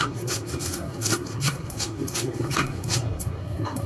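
Pumpkin being grated by hand on a metal grater: repeated short rasping strokes of flesh scraped across the blades, about two or three a second, over a low steady hum.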